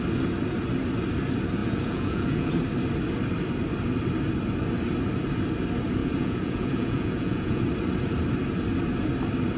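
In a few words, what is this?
restaurant ambience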